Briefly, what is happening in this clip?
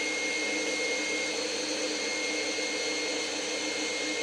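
Electric stand mixer running at a steady speed, its whisk beating hollandaise (egg yolks being emulsified with melted butter) in a steel bowl. Its even motor hum carries a steady high-pitched whine.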